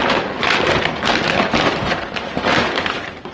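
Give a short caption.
Parts being handled and unpacked on a workbench: rustling and crinkling of plastic bags and cardboard packing, broken by frequent knocks and clunks as parts are picked up and set down.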